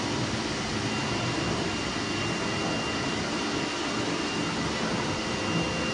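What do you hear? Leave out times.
Kärcher electric pressure washer running steadily, a high steady whine over the hiss of its water jet spraying onto a motorcycle during the rinse.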